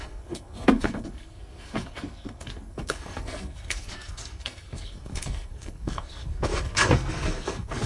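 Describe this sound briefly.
Irregular knocks, scrapes and rustling as garden soil is stirred and handled in a large woven plastic bulk bag.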